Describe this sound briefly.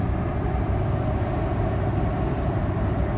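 Steady road and engine noise of a moving car, heard from inside the cabin.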